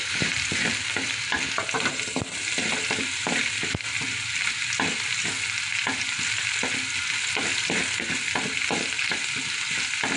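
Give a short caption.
Pork pieces and chopped garlic sizzling in hot fat in a pan, a steady hiss. A wooden spatula stirs and scrapes through them, giving many short clicks and taps against the pan.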